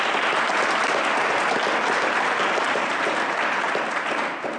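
A group of people applauding. The clapping breaks out suddenly and dies away near the end.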